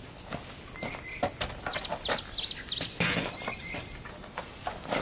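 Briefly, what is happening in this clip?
Outdoor insect and bird ambience: a steady high insect drone like crickets, with birds chirping quick runs of curved notes and a couple of short whistled notes. Light sharp clicks and knocks are scattered through it.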